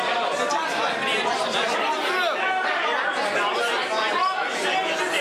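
Crowd babble: many people talking at once in a crowded room, a steady din of overlapping voices with no single speaker standing out.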